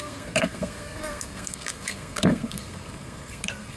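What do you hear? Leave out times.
Eggs being cracked one after another on the rim of a stainless steel bowl: sharp taps and shell cracks at uneven intervals. An insect buzzes faintly underneath.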